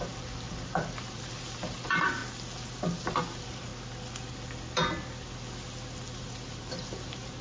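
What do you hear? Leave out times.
Chopped onions sizzling in browned butter in a pan while a utensil scrapes and taps against the pan in irregular strokes as they are stirred.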